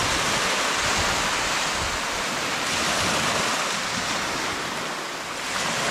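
Small waves breaking and washing up a sandy shoreline, a steady rushing surf with a gentle swell in loudness, with wind buffeting the microphone.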